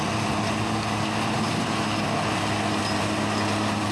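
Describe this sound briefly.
New Holland T7050 tractor's six-cylinder diesel engine running steadily under load as it pulls a seed drill across the field.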